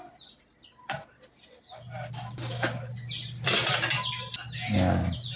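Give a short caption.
Birds chirping repeatedly in the background, over a few light clicks of metal stove valve parts being handled.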